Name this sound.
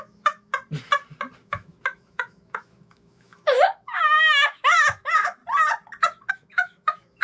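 laughter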